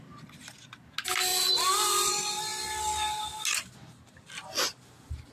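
Tiny coreless DC motor of a remote-control paper plane spinning its plastic propeller. It starts about a second in with a high whine that rises in pitch, runs steadily over an airy rush for about two seconds, then cuts off. A few faint clicks before and after.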